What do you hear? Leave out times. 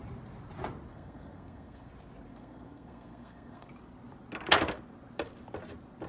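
Cookware clanking.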